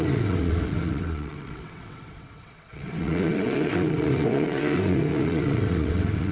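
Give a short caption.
Subaru Impreza 2.0D's turbodiesel flat-four boxer engine, breathing through a Remus aftermarket exhaust, starting with a brief flare and settling to idle.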